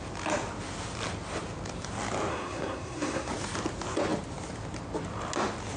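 Plastic trim clips being pried out of the rear fender of a Honda Lead 50/100 scooter with a small hand tool: three sharp snaps a few seconds apart, with soft handling noise from gloved hands between them.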